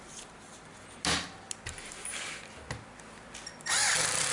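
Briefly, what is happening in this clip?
Cordless drill driving pocket-hole screws into a wooden face-frame joint.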